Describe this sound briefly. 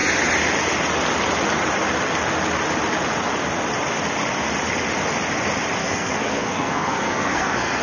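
Large tiered fountain's water jets splashing down into its basin.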